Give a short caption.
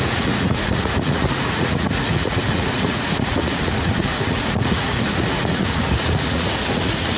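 Steady noise of a train running, heard through an open barred carriage window: wheels on the rails and rushing air, with wind buffeting the microphone.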